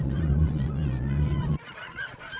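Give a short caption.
A large flock of gulls calling and squabbling, many overlapping short calls, over the steady low hum of a Sea-Doo personal watercraft's Rotax engine idling.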